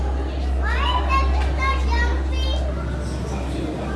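A young child's high-pitched voice: short excited calls with rising pitch, from about a second in until near the three-second mark. Underneath runs a steady low hum.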